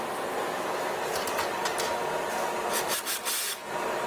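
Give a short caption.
Makita cordless drill-driver driving screws into a wall bracket.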